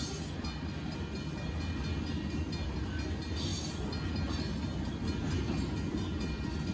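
Loaded gravel hopper cars of a Union Pacific freight train rolling past: a loud, steady rumble of steel wheels on the rails.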